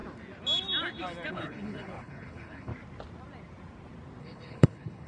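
A referee's whistle blows briefly about half a second in. About four and a half seconds in comes a single sharp thud of a soccer ball being kicked from a set piece, with spectators' voices at the start.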